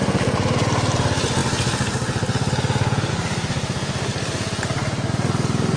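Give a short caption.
A small engine running steadily.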